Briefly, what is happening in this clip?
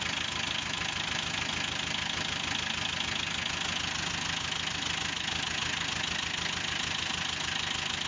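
Tractor engine idling steadily, a fast even run of low firing pulses.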